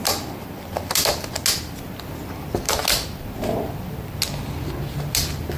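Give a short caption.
Plastic clicks and clacks of a Skewb twisty puzzle being turned by hand, coming irregularly, sometimes two or three in quick succession.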